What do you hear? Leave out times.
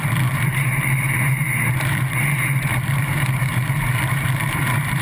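Steady road and tyre noise from a moving bicycle, picked up close to the wheel by a camera on the quick-release skewer mount. A strong low hum runs throughout.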